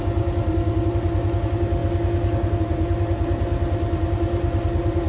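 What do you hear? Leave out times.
Vehicle engine idling steadily close by: an even low throb with a steady hum over it.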